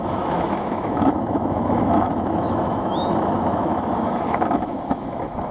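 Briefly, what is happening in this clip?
Longboard wheels rolling over rough asphalt: a steady rumble.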